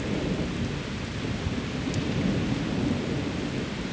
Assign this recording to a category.
Sound effects > Natural elements and explosions